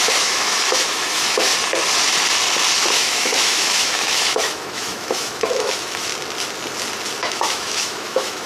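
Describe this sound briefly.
Julienned carrots and cod roe sizzling in a nonstick frying pan.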